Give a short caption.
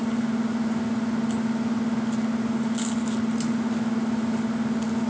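Crunchy buttered-and-sugared toast being bitten and chewed: a few scattered, faint crunches and clicks. Under them, a steady low hum runs throughout.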